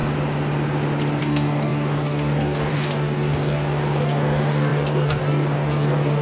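A steady low hum with light metallic clicks and ticks of a wrench on the engine as its crankshaft is turned by hand to find top dead centre on cylinder 1.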